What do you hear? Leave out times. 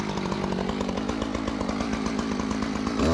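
Chainsaw running close by.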